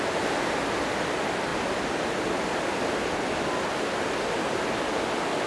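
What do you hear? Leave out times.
Gentle surf: small waves breaking and washing up a sandy beach in a steady hiss. Over it come a few faint, brief high sounds that rise and fall in pitch.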